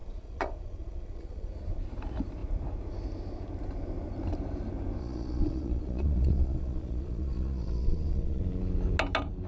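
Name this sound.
vehicle engine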